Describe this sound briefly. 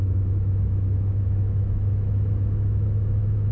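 Duramax 6.6 L V8 turbodiesel pickup on the move.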